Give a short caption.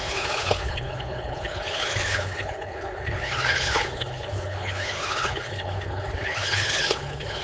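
Radio-controlled Mercedes-Benz Arocs dump truck's electric drive motor and gearbox whining, the pitch rising and falling over and over as the throttle is worked, with a few sharp clicks.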